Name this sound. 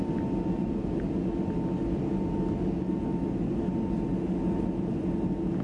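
jet engine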